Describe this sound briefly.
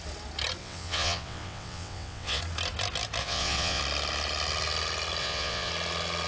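Tractor diesel engines, a Massey Ferguson 375 among them, running hard under heavy load while towing a stuck, fully loaded sugarcane trolley, with a regular knocking beat.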